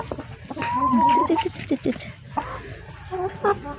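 Rhode Island Red chickens clucking and calling, with a few drawn-out calls among shorter clucks.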